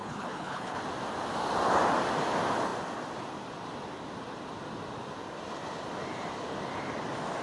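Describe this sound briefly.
Ocean surf washing steadily onto a beach.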